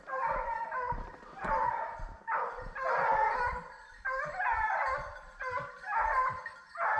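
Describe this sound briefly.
Scent hounds baying in quick repeated bouts while trailing a wild boar through the cover.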